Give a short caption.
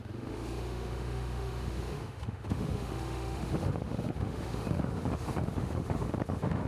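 Honda Cub 125 cc single-cylinder motorcycle engine.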